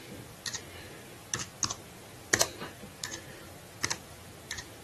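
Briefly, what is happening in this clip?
Slow, faint typing on a computer keyboard: about a dozen single keystrokes, unevenly spaced.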